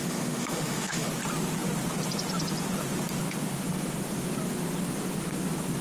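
Spinning reel being cranked during a lure retrieve: a few small sharp clicks and a quick run of fast ticks about two seconds in, over a faint steady low hum.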